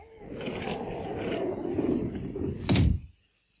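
A door shutting with a single thud about three seconds in, after a couple of seconds of muffled rustling.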